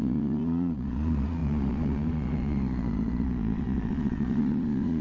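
Triumph 675's three-cylinder engine under acceleration, heard from the rider's seat. The pitch climbs over the first second, breaks off at a gear change about a second in, runs on steadily, then climbs again near the end.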